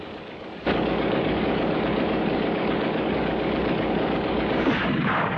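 Machine-gun fire, a dense, continuous rattle of rapid shots that starts abruptly about half a second in and keeps on.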